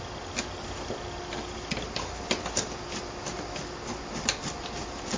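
Screwdriver turning a screw out of a Mac LC II power supply's casing: faint, irregular small clicks and ticks, a few sharper ones about a second and two seconds in.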